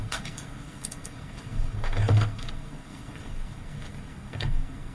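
Select basketball cards being handled and slid through a stack, giving a few light clicks and taps of card stock, the strongest about two seconds in.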